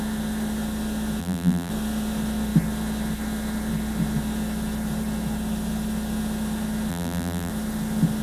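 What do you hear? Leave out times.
Steady electrical hum on the audio track, with light hiss and occasional short clicks scattered through. No bells are ringing.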